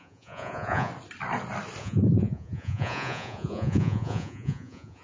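Pitbull-bully mix dog growling in a string of rough bursts while tugging on a rope toy in play, starting about half a second in.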